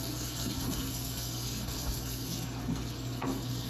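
Kitchen sink faucet running, a steady flow of water as baby bottles are rinsed under it.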